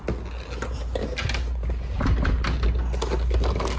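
Scattered light clicks and rustles of movement and handling over a steady low hum.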